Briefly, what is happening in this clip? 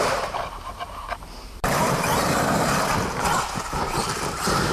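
Radio-controlled off-road truck's motor revving in repeated bursts as it is driven over a dirt track, falling away between runs.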